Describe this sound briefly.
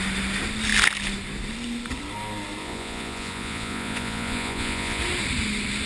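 Jet ski engine running at speed, its pitch rising and falling as the throttle and load change, over the rush of water and spray.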